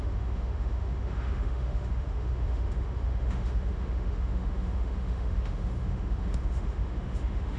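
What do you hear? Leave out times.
Steady low rumble of street traffic and engines.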